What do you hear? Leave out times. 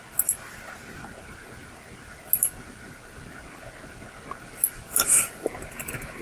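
Computer mouse clicks and keyboard key presses: a handful of short, sharp clicks, several in quick pairs.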